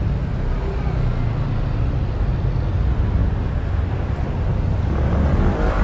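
City street ambience: a steady low rumble of road traffic, with people's voices coming in near the end.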